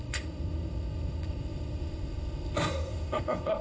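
A steady low hum, with a sharp plastic click about a third of a second in as the drone's remote controller is handled. Near the end, a person laughs in short bursts.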